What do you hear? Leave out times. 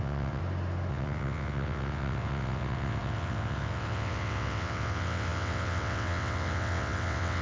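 Tractor engine running steadily, a constant low drone that holds the same pitch throughout.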